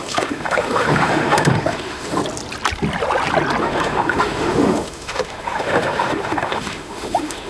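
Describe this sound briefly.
Shallow lake water splashing and lapping as a small dachshund wades in and swims.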